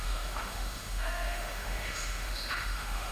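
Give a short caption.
Futsal play on a wooden sports-hall floor: short high squeaks of players' shoes, with a few thuds of the ball being kicked, echoing in the hall.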